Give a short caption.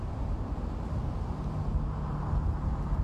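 Mercedes E63 AMG's V8 engine running at speed, heard in short edited stretches that cut in and out abruptly.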